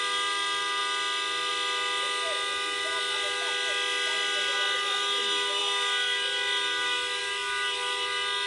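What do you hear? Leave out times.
Several vehicle horns sounding at once in a steady, unbroken chord.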